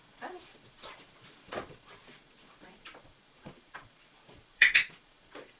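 A dog-training clicker clicked once about five seconds in, a sharp click-clack as it is pressed and released, marking the dog's correct behaviour. A few faint taps come before it.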